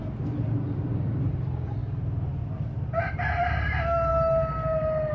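A rooster crowing once, about three seconds in: one long call that falls slowly in pitch, over a steady low hum.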